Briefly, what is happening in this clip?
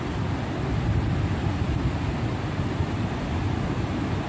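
Steady rush of water pouring over a wide river waterfall, an even, unbroken noise.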